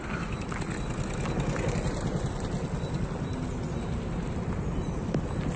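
Low, irregular rumbling background noise on the microphone, with one sharp click a little after five seconds in.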